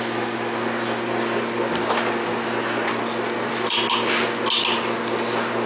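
Bahama ceiling fan running at speed with a steady motor hum. About four seconds in, two quick double clicks, a little under a second apart, stand out as the loudest sounds.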